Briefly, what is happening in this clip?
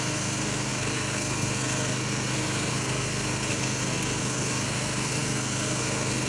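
Pressure washer running steadily while its spray wand rinses soap foam off a car, with an even hiss of the water jet over the motor's low hum.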